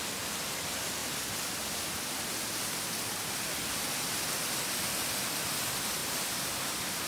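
A steady, even rushing noise that goes on unbroken with no change in level.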